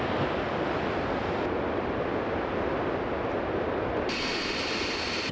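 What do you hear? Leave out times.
Steady rush of a river running over rapids.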